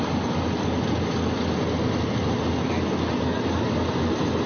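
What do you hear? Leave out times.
Yanmar combine harvester running close by as it cuts standing rice: a loud, steady engine sound mixed with the noise of its cutting and threshing machinery.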